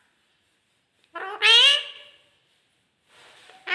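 A male rose-ringed parakeet (Indian ringneck) giving one loud call, about a second long, starting about a third of the way in. The call is in its high, raspy talking voice and rises then falls in pitch.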